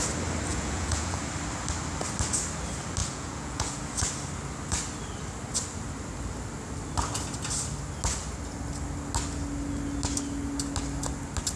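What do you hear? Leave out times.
Basketball bouncing on a hard outdoor court.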